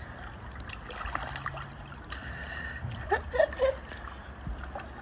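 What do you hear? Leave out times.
Pool water splashing and lapping around a swimmer paddling slowly along with a small monkey on her back.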